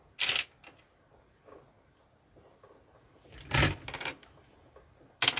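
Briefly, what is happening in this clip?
Plastic LEGO bricks clicking and knocking as they are handled and pressed together by hand: irregular small clicks with pauses, and a handful of louder snaps.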